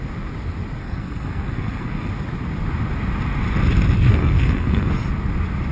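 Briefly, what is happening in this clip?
Wind rushing over the camera microphone of a paraglider in flight, a low rumble that swells and fades in gusts.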